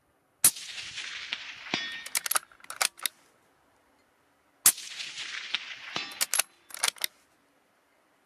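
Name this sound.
rifle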